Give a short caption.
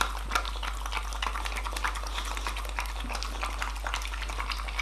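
Boxer dog licking and slurping yoghurt remains out of a plastic yoghurt cup: a continuous run of quick wet licks and smacks of the tongue against the plastic.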